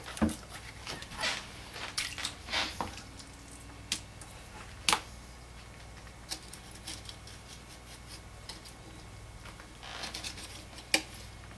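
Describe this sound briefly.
Knife cutting the rib cage and belly meat out of a sucker fillet on a wooden cutting board: scattered soft clicks and snips as the blade goes through the rib bones.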